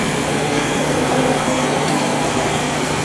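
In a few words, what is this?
welding arc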